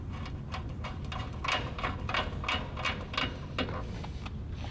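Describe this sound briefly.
Small clicks and taps of a cable's connector being fitted and tightened onto the back of a dust level sensor in a steel drum lid.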